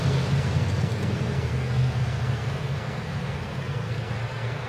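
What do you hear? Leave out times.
Diesel engine of a heavy-haul truck pulling a locomotive on a lowboy trailer slowly past.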